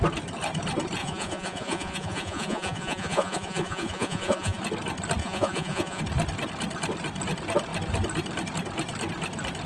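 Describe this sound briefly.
Straight-stitch treadle sewing machine running steadily for free-motion embroidery, its needle and mechanism making a rapid stitching clatter.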